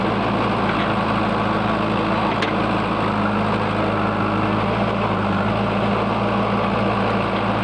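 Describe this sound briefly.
JCB 3DX backhoe loader's diesel engine running steadily.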